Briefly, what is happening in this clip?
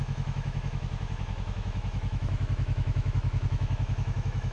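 Kawasaki sport motorcycle's engine idling steadily.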